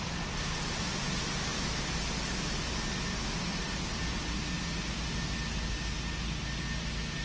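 Steady rumble and hiss of road traffic carried into a long concrete pedestrian tunnel, heaviest in the low end.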